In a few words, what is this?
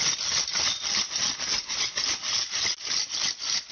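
bottle caps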